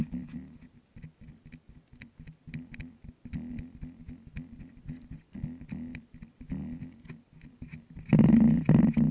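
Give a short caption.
A kitten's tongue licking a GoPro camera's lens right at its microphone: a quick, uneven run of rubbing clicks.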